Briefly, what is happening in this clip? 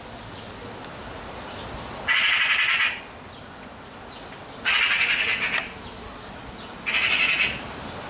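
Eurasian magpie giving its harsh rattling chatter, the alarm call magpies use to mob a predator. It comes as eight short rattles at irregular gaps.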